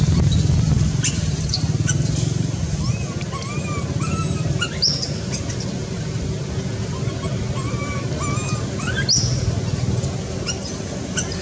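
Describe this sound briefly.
Monkey squeals.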